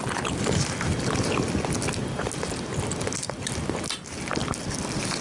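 Cooked spicy crayfish shells cracking and crackling as gloved hands break and peel them: a run of short sharp clicks, with one loud snap about three and a half seconds in.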